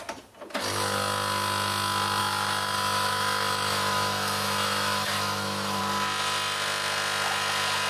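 A few light clicks, then about a second in a coffee machine's pump starts and hums steadily while it brews coffee into a ceramic mug, with one sharp tick about five seconds in.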